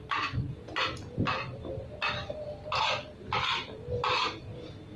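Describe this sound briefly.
A person eating close to the microphone.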